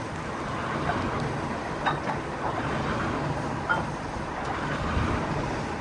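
Fowell steam traction engine in steam, with no chimney or smokebox front fitted, giving a steady mechanical hiss and clatter. Two sharp metallic knocks come about one and a half and three and a half seconds in.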